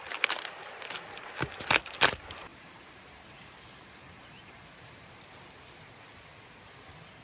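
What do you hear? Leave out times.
Papery birch bark being peeled and torn off a birch trunk by hand: a run of dry crackling and ripping in quick pulls.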